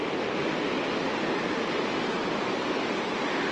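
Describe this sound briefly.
Steady, unbroken rush of ocean surf breaking on a sandy beach.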